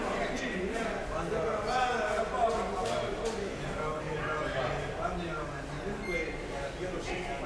Soundscapes > Urban
Trieste Mercato Coperto
The walla of some elders having a lively discussion in the little cafeteria of the "Mercato Coperto", the covered market of Trieste, Italy, winter 2025. AB omni stereo, recorded with 2 x EM272 Micbooster microphones & Tascam FR-AV2
conversation, elders, group-talking, italia, italy, market, mercado, mercato-coperto, trieste, walla